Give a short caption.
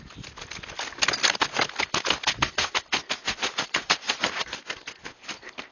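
Footsteps crunching through snow.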